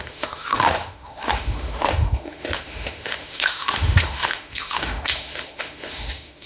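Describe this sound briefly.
A piece of black shale stone being bitten and chewed close to the mouth: irregular sharp crunches and crackles of the brittle stone breaking between the teeth.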